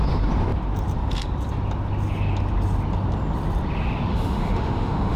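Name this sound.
vehicle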